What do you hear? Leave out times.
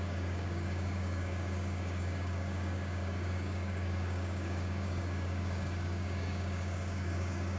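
Farmall 656 tractor engine running at a steady, unchanging speed, a deep even drone.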